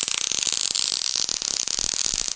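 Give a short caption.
Electric arc welding on steel: a steady crackling hiss from the arc, dense with small sharp pops, broken by a few brief pauses.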